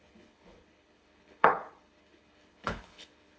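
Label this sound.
cough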